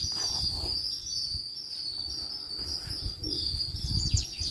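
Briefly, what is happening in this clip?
Fabric rustling and soft bumps as hands fold and smooth a thin cotton summer top, with a steady high-pitched chirring in the background.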